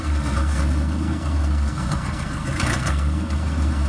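Bren Carrier's Ford flathead V8 idling, a steady low engine note.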